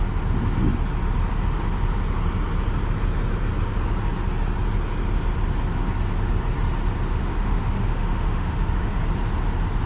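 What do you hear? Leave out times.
Grove mobile crane's diesel engine running steadily under a lift.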